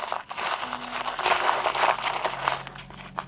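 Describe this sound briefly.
Hands rummaging through a plastic tub of sea glass and small beach pebbles: a dense clattering and crunching of glass and stone on one another.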